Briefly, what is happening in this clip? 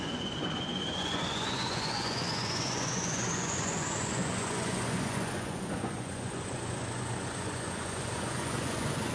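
Class 20 diesel locomotive's English Electric eight-cylinder engine working hard, heard from a coach window behind it.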